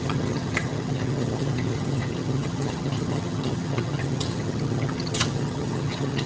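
A man chewing a mouthful of fried chicken sandwich with his mouth closed, with scattered soft mouth clicks. A steady low electrical hum runs underneath.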